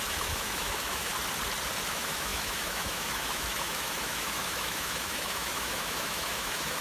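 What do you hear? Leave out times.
Small artificial waterfall.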